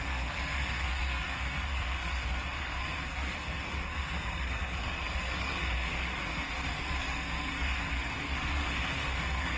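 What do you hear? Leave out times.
Kawasaki KLR 650 single-cylinder dual-sport motorcycle riding at a steady road speed: the engine and tyres run under a heavy, low rush of wind noise on the bike-mounted microphone.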